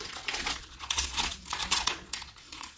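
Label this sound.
wet-wipe packet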